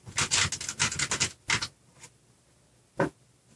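Small steel hex nuts clicking and clinking as they are handled and set down: a sharp click at the start, a quick run of rattling clinks about half a second in, then two single clicks.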